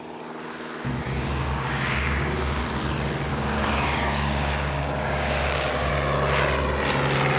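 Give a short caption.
De Havilland Canada DHC-1 Chipmunk's Gipsy Major four-cylinder engine and propeller running at takeoff power.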